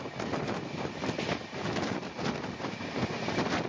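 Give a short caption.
Passenger train running along the track, heard from inside a coach at an open window: a steady wheel-on-rail rumble with rhythmic clickety-clack over the rail joints.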